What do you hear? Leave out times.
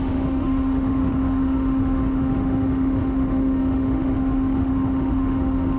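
Yamaha 50 outboard motor running steadily at planing speed, with one even engine tone over the rush of the hull and wind buffeting the microphone.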